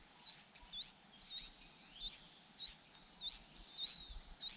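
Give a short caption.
Crested finchbill nestlings begging at the nest.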